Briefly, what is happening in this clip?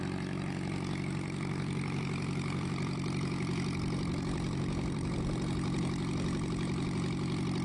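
Teenie Two's air-cooled VW Type 1 flat-four engine idling steadily with the propeller turning, on its first run after new valve adjustment screws were fitted.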